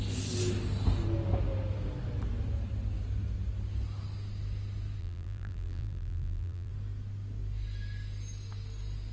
kautenbach, station, train arrival
At the station in the morning time. A deep grounding sound as the regional train arrives. Doors open, people exit, the whistle of the train guard, pneumatic air as the doors close and the train leaves the station.
Kautenbach, Bahnhof, Zugeinfahrt
Morgens am Bahnhof. Ein tiefes Geräusch bei der Ankunft des Regionalzuges. Türe öffnen sich, Menschen steigen aus, die Pfeife des Zugschaffners, ein Luftzug als die Türen schließen und der Zug verlässt die Station.
Kautenbach, gare, train qui entre en gare
Le matin, à la gare. Un bruit sourd lorsque le train régional entre en gare. Les portes s’ouvrent, les passagers descendent, le sifflet du contrôleur, le piston pneumatique de la porte qui se referme et le train qui sort de la gare.
Project - Klangraum Our - topographic field recordings, sound objects and social ambiences